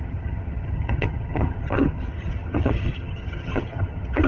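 Clear plastic packaging bag crinkling and a run of small clicks and knocks as a USB dongle is pushed into a car's USB port under the dashboard, the sharpest clicks about one and a half seconds in and near the end, over a steady low hum.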